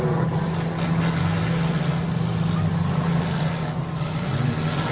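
Engines of several demolition derby cars running together, a steady drone with one engine briefly revving up about four and a half seconds in.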